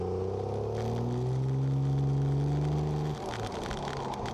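Pickup truck's engine and exhaust accelerating, heard close up from under the truck beside the rear axle and muffler. The engine note climbs steadily, then drops suddenly and turns rougher about three seconds in.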